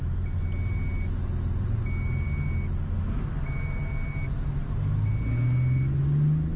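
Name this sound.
haul truck engine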